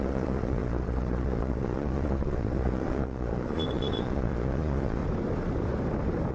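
Motorcycle engine running at riding speed, mixed with wind rushing over the microphone. A quick run of high-pitched beeps sounds briefly about four seconds in.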